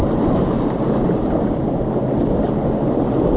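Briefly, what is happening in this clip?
Steady rushing water noise with a constant low hum underneath.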